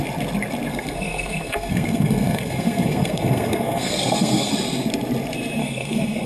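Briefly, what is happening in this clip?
Scuba diver breathing through a regulator underwater.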